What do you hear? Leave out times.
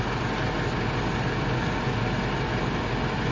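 Tractor engine running steadily, heard from inside the cab.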